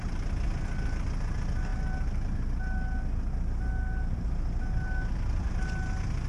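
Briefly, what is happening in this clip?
Steady low rumble of vehicle noise.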